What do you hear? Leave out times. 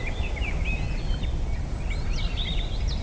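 Small songbirds singing in an overlapping chorus, many short chirping and trilling songs throughout, over a steady low rumble of wind noise on the microphone.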